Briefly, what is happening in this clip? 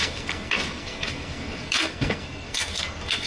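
A long steel bandsaw blade clinking and rattling as it is handled and coiled.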